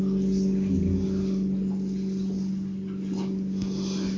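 A steady low hum runs throughout, with faint scattered rustles and a soft low thud about a second in.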